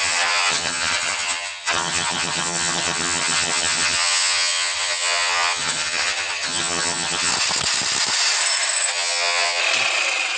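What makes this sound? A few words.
demolition hammer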